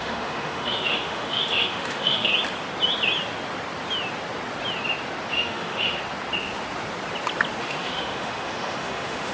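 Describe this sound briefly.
A small bird calling in several runs of short, high chirps, over a steady outdoor background hiss.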